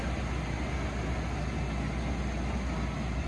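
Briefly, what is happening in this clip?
Engine of a truck-mounted water well drilling rig running steadily at a constant speed, with a deep low hum.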